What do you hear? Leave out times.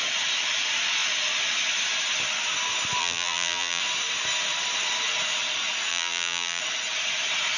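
Sawmill band saw running steadily while resawing white meranti timber into boards.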